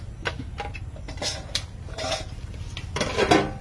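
A metal plate being set on an aluminium cooking pot as a lid: scattered light metallic clinks and taps, with the loudest clatter about three and a half seconds in, over a steady low rumble.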